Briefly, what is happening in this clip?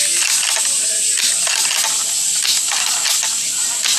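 A G&G Lee Enfield No.4 Mk I gas-powered airsoft bolt-action rifle firing shot after shot, with the bolt worked back and forth between shots: a quick run of sharp clicks and metallic clacks.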